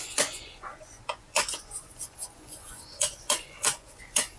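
Irregular small sharp clicks and taps, about seven in all, with a quick run of four in the second half, from gloved hands and a tool working on the exposed internals of a Lenovo ThinkPad T590 laptop.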